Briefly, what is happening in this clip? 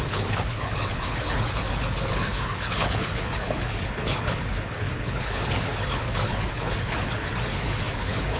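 Miniature ride-on passenger train rolling along its track, heard from aboard: a steady rumble with dense clattering and rattling of wheels and cars.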